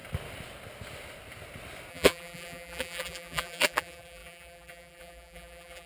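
One loud, sharp snap about two seconds in, then a quick run of five or six lighter snaps and clicks over the next two seconds, over quiet woodland background.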